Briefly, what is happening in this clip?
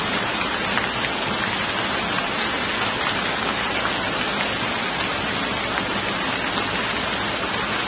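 Steady rain falling on the surface of a pond: an even hiss of many drops landing on water.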